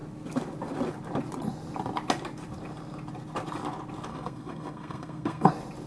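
Scattered light clicks and taps of small objects being handled and set down on a table, with a louder knock about five and a half seconds in, over a faint steady hum.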